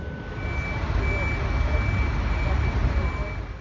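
Heavy construction crane working, its engine giving a steady low rumble that grows louder about half a second in. A thin, steady high tone sounds over it from about half a second in until shortly before the end.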